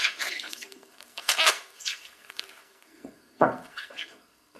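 Pink foam packaging being pulled and torn off by gloved hands: irregular rustling, scratching and squeaky rubbing, with a knock about three and a half seconds in.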